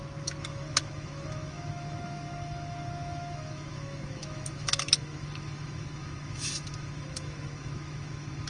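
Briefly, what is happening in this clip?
Car engine idling steadily, heard from inside the car's cabin.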